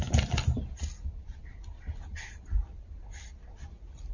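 Two Chihuahua puppies rummaging in a pile of plush, rope and rubber toys on carpet: irregular rustling and scuffling, busiest in the first second, with a soft thump a little before three seconds in.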